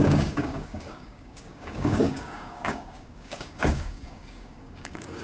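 A few scattered soft knocks and rustles, the first, just after the start, the loudest.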